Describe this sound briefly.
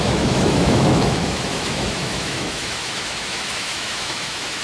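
Steady rain with two long rolls of thunder.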